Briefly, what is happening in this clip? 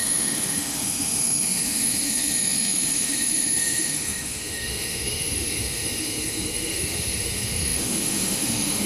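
Steady aircraft noise on an airport apron.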